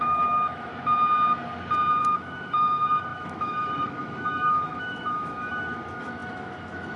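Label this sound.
backup beeper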